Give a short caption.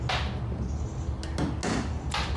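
Wooden mallet striking a chisel to chop out the waste between saw cuts in a wooden board's groove.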